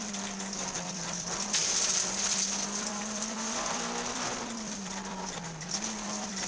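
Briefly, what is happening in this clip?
Peugeot 106 N2 rally car's four-cylinder engine at full stage pace, loud inside the cabin.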